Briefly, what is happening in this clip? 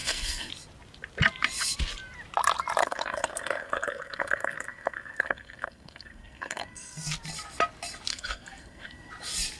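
A drink poured from a stainless-steel thermos flask into its steel cup.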